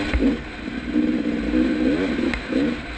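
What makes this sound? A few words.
dirt bike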